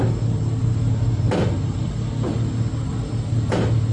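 Several light knocks and clunks, a second or two apart, with two close together near the end, over a steady low hum.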